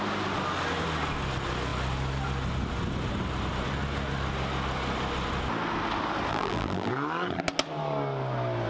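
A performance car's engine running with a deep steady note, then revving up hard near the end with a couple of sharp cracks at the top, after which the pitch falls away as the car pulls off.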